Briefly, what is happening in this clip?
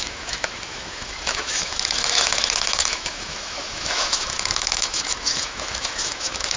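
Filler spreader scraping across a paper pad as body filler is mixed.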